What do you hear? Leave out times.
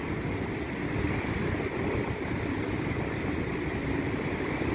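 Steady rushing roar of Niagara Falls, mixed with wind buffeting the microphone.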